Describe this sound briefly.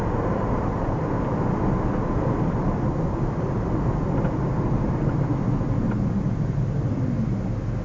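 1979 Ford Mustang Pace Car driving, its engine heard from inside the cabin as a steady low drone.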